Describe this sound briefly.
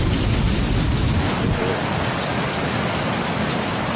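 Steady rushing of surf breaking on a sandy beach.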